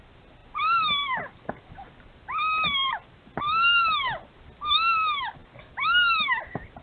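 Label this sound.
cat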